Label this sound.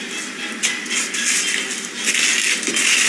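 plastic bag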